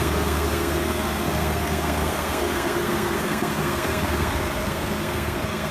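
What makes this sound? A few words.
bulldozer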